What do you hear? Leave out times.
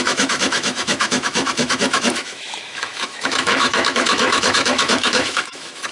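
Small folding saw blade of a Cabela's multi-tool cutting through a dry wooden stick: quick, even back-and-forth rasping strokes in three runs, with two short pauses.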